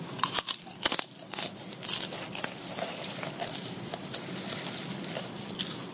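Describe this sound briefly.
A child biting into and chewing corn on the cob, with crisp crunches as the kernels are bitten off.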